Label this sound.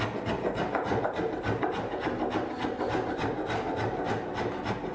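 wood shaving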